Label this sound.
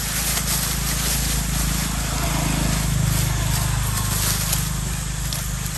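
leaves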